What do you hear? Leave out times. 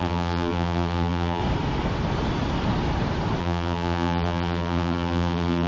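Helicopter in flight: loud, steady engine and rotor noise.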